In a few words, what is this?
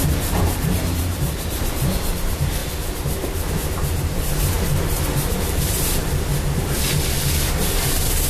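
rubbing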